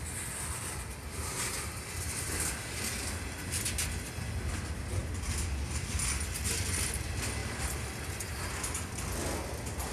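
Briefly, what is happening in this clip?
Freight cars of a passing train, tank cars and coil cars, rolling by at close range: a steady low rumble with wheels clicking over rail joints, and sharp clanks now and then.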